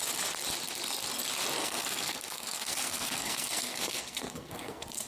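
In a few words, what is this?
Lego bricks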